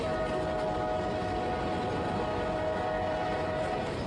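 Locomotive air horn held in one long, steady blast of several tones together over a low rumble, breaking off shortly before the end.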